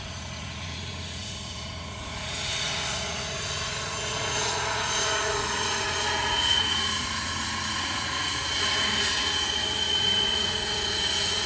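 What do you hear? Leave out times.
Radio-controlled 600-size MD500E scale helicopter in flight: steady rotor beat with a high, steady whine from the drive.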